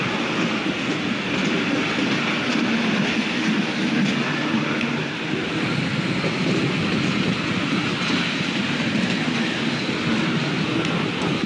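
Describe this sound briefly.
Inline speed skate wheels rolling on a rink floor: a steady rumble with faint scattered clicks from the skaters' strides.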